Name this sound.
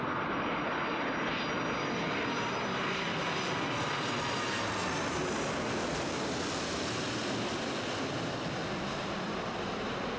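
jet airliner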